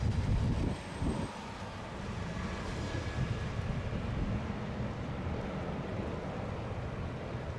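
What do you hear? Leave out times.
Jet airliner engines running on a wet runway, mixed with strong gusty wind buffeting the microphone.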